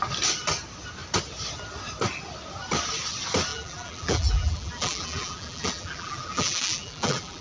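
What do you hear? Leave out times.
Long-handled hoe chopping into and scraping the soil.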